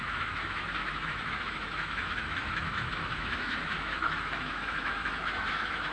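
Grey heron chicks begging on the nest, a continuous rapid chattering of many short clicking calls.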